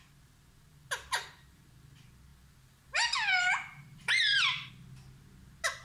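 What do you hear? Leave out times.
Rose-ringed (Indian ringneck) parakeet calling.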